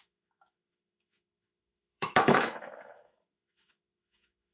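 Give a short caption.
Metal tools and parts handled on a small outboard's flywheel as the flywheel puller comes off.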